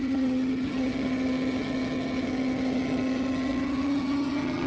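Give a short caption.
2023 BMW S1000RR's 999 cc inline-four engine on track, heard from the rider's seat: the revs climb and fall several times as the bike accelerates and brakes for corners, with a few sudden breaks in pitch at gear changes.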